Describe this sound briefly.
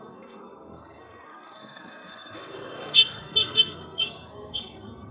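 Steel spanner clinking against the cam-gear pins and metal of a Royal Enfield Bullet 350 engine's open timing case, as the loose pins are adjusted.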